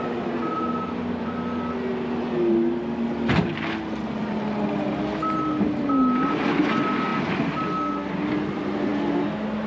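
Compact track loader's diesel engine running under changing load, its pitch rising and falling as the machine works gravel. Its backup alarm beeps at an even pace twice, for about two seconds at the start and for about three seconds past the middle, so the machine is backing up. A sharp clank comes about three seconds in, and the engine fades toward the end.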